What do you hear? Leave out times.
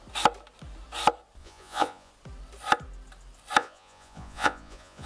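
Chef's knife slicing a crisp green apple into matchsticks on a wooden cutting board.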